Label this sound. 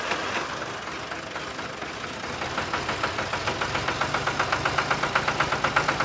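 tractor engine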